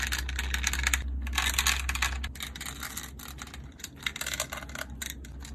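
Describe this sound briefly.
Small plastic beads clicking and rattling as a hand picks and rummages through them in clear plastic compartment boxes.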